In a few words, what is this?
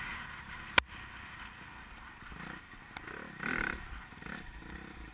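dirt bike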